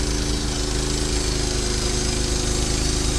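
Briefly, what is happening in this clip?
Woodland Mills HM126 portable bandsaw mill running at a steady, unchanging throttle, its engine and band blade sawing along a log as the head is pushed down the track.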